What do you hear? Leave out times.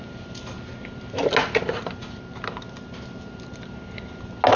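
Small kitchen containers handled on a wooden countertop: scattered clicks and knocks.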